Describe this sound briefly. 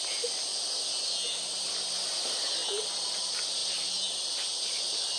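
Steady, high-pitched chorus of night insects trilling without a break.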